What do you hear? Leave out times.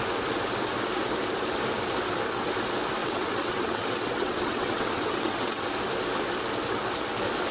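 Heavy flow of water rushing steadily through a field drainage ditch and culvert opened up by beaver-dam removal.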